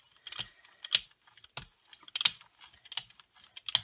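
Hand brayer rolled back and forth under firm pressure over paper on a gel press printing plate, giving a string of sharp clicks roughly every half second.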